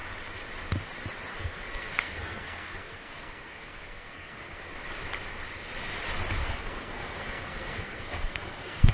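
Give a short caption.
Rushing whitewater around a kayak running a rapid, with occasional low thuds from paddle strokes and water striking the boat.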